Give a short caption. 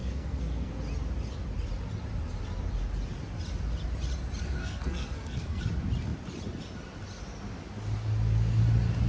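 City park ambience: a steady low rumble of street traffic with small birds chirping in the trees, opened by one sharp squawk that falls in pitch.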